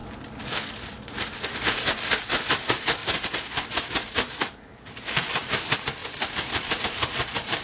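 A plastic zip-top bag holding a piece of raw chicken and dry breading mix being shaken hard, making a fast, rhythmic rustling rattle. The rattle stops briefly about five seconds in, then starts again.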